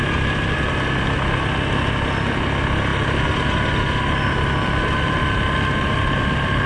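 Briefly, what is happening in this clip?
Suzuki KingQuad 750 ATV's single-cylinder engine running under way.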